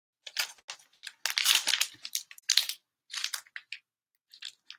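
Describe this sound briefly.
Panini Mosaic cello pack wrappers being torn open and crinkled in the hands, in repeated bursts of tearing and crackling with short pauses between packs.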